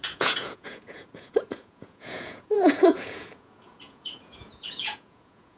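African grey parrot vocalizing: an irregular run of clicks, squawks and short whistles, loudest about two and a half seconds in.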